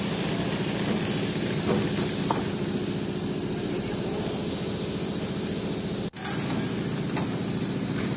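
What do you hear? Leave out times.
An engine running steadily.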